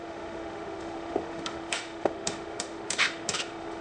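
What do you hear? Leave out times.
A metal spatula clacking and scraping against a frying pan as vegetables are stir-fried, in irregular strikes, over a steady hiss and low hum.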